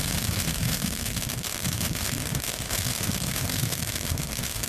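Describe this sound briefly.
Brothers Fireworks 'Keg Party' ground fountain spraying sparks, with a dense, steady crackle over its rushing hiss.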